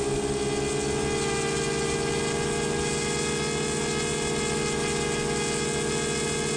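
Twin Laser 120 four-stroke glow engines of a large RC model P-38 Lightning running together, turning three-blade propellers. The pitch rises slightly about half a second in and then holds steady.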